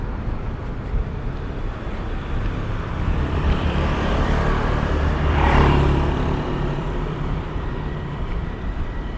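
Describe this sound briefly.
City street traffic.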